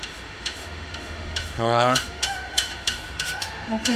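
Wooden chopsticks tapping and scraping inside a Thermomix's stainless-steel mixing bowl as cooked chicken is pushed out onto a plate, giving scattered light clicks. A brief murmur of a voice comes about halfway through.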